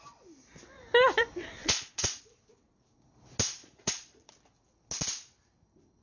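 Bang snaps (snap-pop novelty fireworks) cracking as they are thrown down, a sharp pop every second or so, some in quick pairs. A brief high voice cries out about a second in.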